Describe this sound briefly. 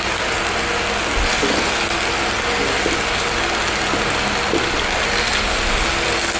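A plastic spatula stirring vegetables and sauce in a wok.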